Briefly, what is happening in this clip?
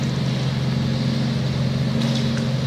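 Diesel engine of a long-reach demolition excavator running steadily with a low hum.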